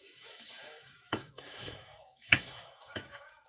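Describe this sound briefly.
Two metal forks pulling apart cooked chicken breast on a plate: soft scraping with a handful of sharp clicks of the tines against the plate, four of them louder than the rest.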